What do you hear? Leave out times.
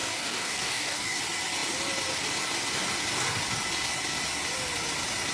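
Steady hissing machine noise from a Wood-Mizer WM4500 industrial band sawmill running.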